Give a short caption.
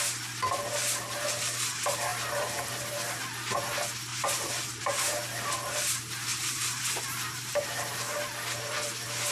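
Wooden spoon stirring and scraping brown sugar in a hot ceramic-coated frying pan, with irregular clicks of the spoon against the pan, as the sugar bubbles and sizzles while it caramelizes into browning.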